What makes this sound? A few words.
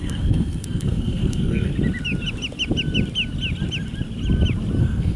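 wind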